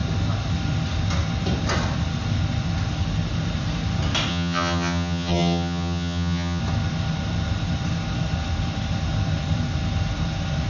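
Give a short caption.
Busy commercial kitchen: a steady low machine rumble runs under occasional knocks and clatters of pots, pans and utensils being handled.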